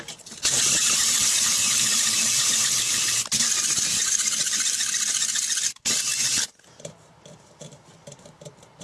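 Cordless drill spinning a spring-loaded cylinder hone in the bore of a Briggs & Stratton 2 hp engine: a loud, hissy scraping of the stones against the cylinder wall as the vertical scoring is honed down. It starts about half a second in, dips briefly in the middle, pauses once, runs on briefly and stops about six and a half seconds in. A few light handling knocks follow.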